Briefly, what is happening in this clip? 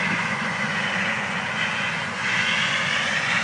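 Diesel engines of harvest machinery running: a four-wheel-drive tractor pulling a grain cart.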